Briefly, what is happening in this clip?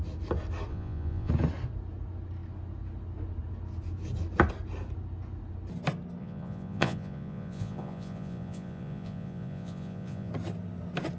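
Kitchen knife cutting tomatoes on a wooden cutting board: irregular, sharp knocks of the blade striking the board.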